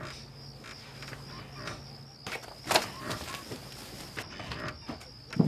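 A faint steady high tone over quiet room tone, broken by one sharp knock about three seconds in and a few softer thuds near the end.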